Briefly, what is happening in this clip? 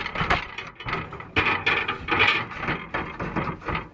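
Rowboat oars working in their oarlocks, clacking and creaking in irregular bursts, with the wire crab pot rattling against the boat floor.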